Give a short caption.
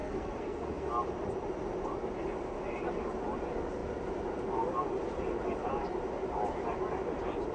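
R68A subway car running at speed through a tunnel, heard from inside the car: a steady rumble of wheels on rail that holds an even level throughout.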